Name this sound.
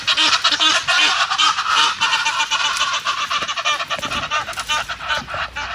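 bird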